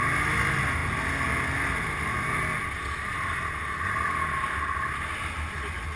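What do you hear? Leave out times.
Snowmobile engine running under the rider as it climbs through the snow.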